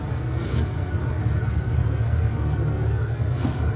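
Steady low mechanical rumble of running equipment, with two brief soft swishes, one near the start and one near the end.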